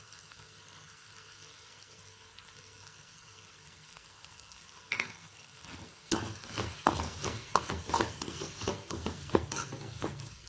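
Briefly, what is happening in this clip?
Onion and tomato masala sizzling in oil in an aluminium kadai, a steady frying hiss.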